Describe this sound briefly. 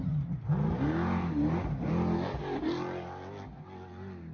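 Off-road desert race truck's engine revving hard as it passes close by.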